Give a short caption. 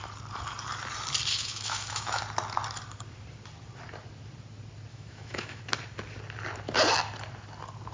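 Hands handling zippered plastic novelty pouches.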